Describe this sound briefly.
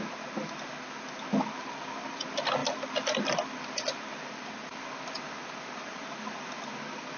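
Computer keyboard typing and mouse clicks: a few single clicks.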